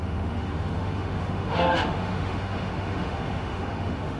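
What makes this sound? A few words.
engine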